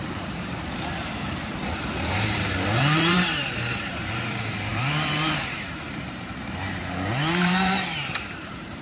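A small engine revved up three times over a steady running noise, each time rising in pitch and dropping back.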